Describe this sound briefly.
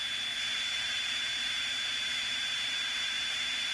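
Steady in-flight noise of a Piper Cherokee's single piston engine and propeller in cruise, heard as an even hiss with a steady high-pitched whine over it.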